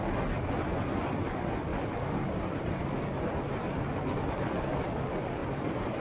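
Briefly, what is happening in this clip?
Honda Shadow 125's small V-twin engine running while riding at road speed, mixed with steady wind rush on the microphone.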